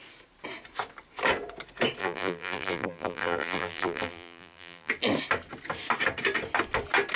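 Ratchet wrench clicking in quick runs of short strokes as a bolt on the motorcycle's rear shock mounting is worked loose, with a brief pause about four and a half seconds in and a dense run of clicks after it.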